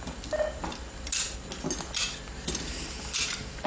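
Steel surgical instruments clinking against each other and the instrument tray as they are picked up and set down: about six sharp metallic clinks, a couple ringing briefly, over a steady low hum.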